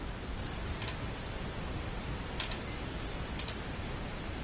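Three faint computer mouse clicks, each a quick press-and-release double tick, spread across the few seconds over near-silent room tone.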